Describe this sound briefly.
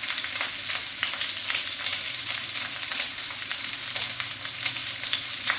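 Sausages frying in a pan on a gas stove: a steady high sizzle with frequent small pops and spits of fat.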